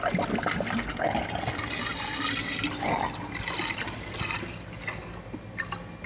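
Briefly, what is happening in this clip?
Cold water poured from a jug through a stainless steel funnel into small oak barrels, splashing and gurgling as it runs in. The barrels are being part-filled so the dry staves swell and stop leaking.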